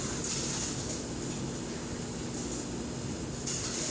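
A fingertip swiping across a tablet's glass screen: a few soft, brief swishes over a faint steady hum.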